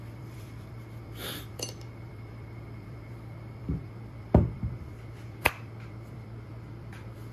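A ceramic ramen bowl with chopsticks set down on a wooden table: two hard knocks about three and a half and four and a half seconds in, the second the loudest with a short ring. About a second later comes a single sharp clap as the palms are brought together. A steady low hum sits underneath.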